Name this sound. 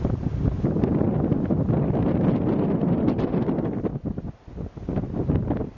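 wind noise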